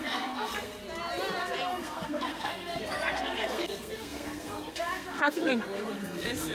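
Many voices chattering at once in a large, echoing hall. About five and a half seconds in, one voice gives a short, loud, high-pitched cry above the chatter.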